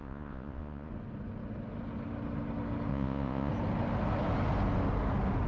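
Heavy truck driving past on the highway, its engine drone growing steadily louder as it nears and loudest about four and a half seconds in.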